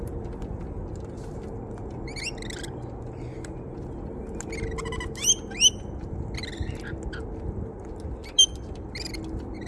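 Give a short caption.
Birds chirping and calling: many short, sharp calls scattered throughout.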